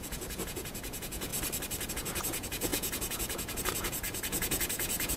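Pencil eraser rubbing back and forth on the writing surface of a tape measure's case, faintly, erasing a pencilled figure.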